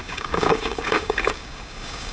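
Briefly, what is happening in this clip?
Digging and handling wet soil: irregular crunches and knocks.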